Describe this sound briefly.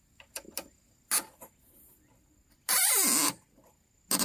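Hex key clicking and scraping on the steel clamp bolts of a brush cutter's right-angle gear case as they are tightened: scattered sharp metal clicks with a few short, louder scrapes.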